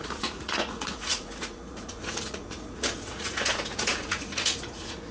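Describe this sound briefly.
Paper and cardboard packing inserts being handled and sorted through: irregular rustles, crinkles and light taps.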